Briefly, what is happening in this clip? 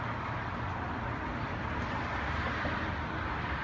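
Steady low hum of a vehicle engine idling, with an even background rush.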